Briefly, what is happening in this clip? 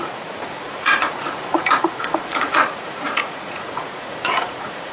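Scattered light clicks, taps and small clatters of hand work on a stopped metal lathe, as the carriage and tool post are shifted and a copper pipe is set in the chuck. They come at an uneven pace in short clusters, with no motor running.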